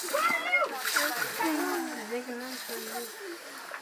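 People talking, with soft noises of eating by hand from metal plates underneath.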